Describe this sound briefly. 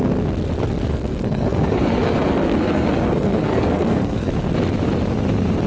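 Several quad bike (ATV) engines running, with the nearest one revving up and down as the ATVs ride off over rough ground.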